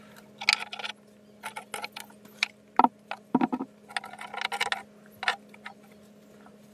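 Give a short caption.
Porous volcanic rock pieces being handled and set onto a sand-strewn stone slab: irregular clicks, knocks and gritty scrapes of rock on rock and on sand.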